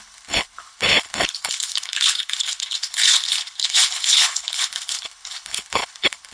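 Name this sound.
card pack wrapper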